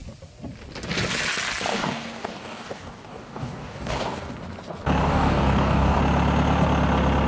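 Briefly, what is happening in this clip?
A car tyre rolling over objects on asphalt and crushing them.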